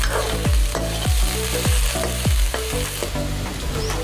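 Metal ladle scraping and knocking against a kadai about two to three times a second, ringing briefly with each stroke, over the sizzle of chopped onion, garlic, chilli and capsicum frying in oil. The strokes stop about three seconds in, leaving a quieter hiss.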